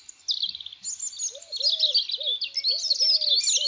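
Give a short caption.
European robin singing: phrase after phrase of high, thin, warbling notes with short pauses between them.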